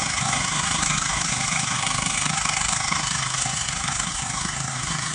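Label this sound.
excavator engine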